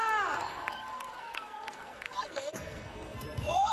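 A drawn-out shout of "oh yeah" fades out about half a second in. It is followed by a few sharp knocks of a ball bouncing on the hardwood gym floor, and another voice rises near the end.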